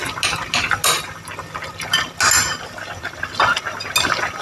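Stainless-steel ladle clinking and scraping against a stainless-steel pot while a thick curry is stirred: scattered clinks, with one sharper knock about halfway through.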